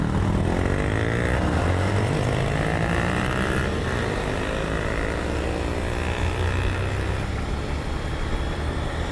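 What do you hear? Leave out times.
A four-cylinder motorcycle engine revving up.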